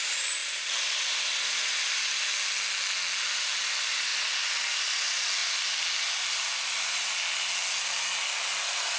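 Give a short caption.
Light Pro Stock pulling tractor's turbocharged diesel engine running flat out under heavy load as it drags the weight-transfer sled down the track, loud and steady throughout.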